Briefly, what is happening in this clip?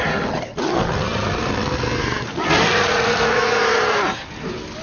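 Orc-like film creatures roaring and snarling.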